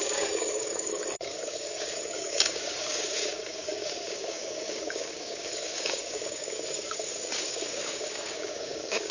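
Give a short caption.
Insects droning in a steady high-pitched whine, over a lower steady noise with scattered knocks and clicks.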